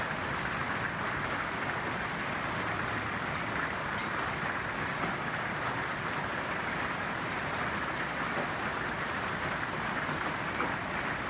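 Hail mixed with rain falling steadily, hailstones and drops striking the paved courtyard and grass in a loud, dense, even hiss.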